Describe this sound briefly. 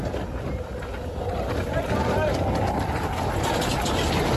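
Matterhorn Bobsleds ride car running along its track.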